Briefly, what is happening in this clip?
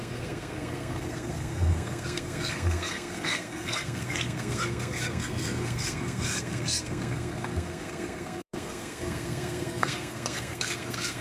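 A metal spoon scraping and stirring bubbling coconut cream in a metal pan, in repeated strokes, as the cream cooks down into latik. A steady low hum runs underneath.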